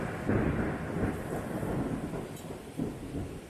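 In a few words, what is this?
thunder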